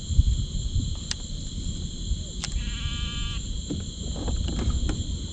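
Steady high buzzing of evening insects, with a low rumble, a few sharp clicks and a short bleating call about two and a half seconds in.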